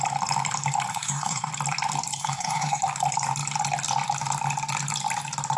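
White alcohol vinegar pouring in a thin stream from a bottle into a plastic measuring cup of water and alcohol: a steady trickling splash of liquid into liquid.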